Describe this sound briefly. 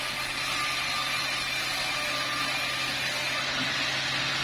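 Vertical band saw cutting lengthwise through a log as it is pushed along the table: a steady low motor hum under the continuous noise of the blade in the wood.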